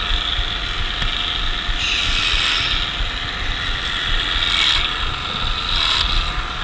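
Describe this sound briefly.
Electric livestock clippers running steadily while shearing a cow's hair, a motor whine whose pitch dips briefly a few times as the blades cut.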